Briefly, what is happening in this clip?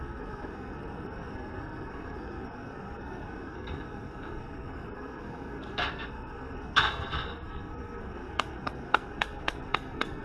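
A wooden dowel knocking on a hand-held bullet mould during lead bullet casting.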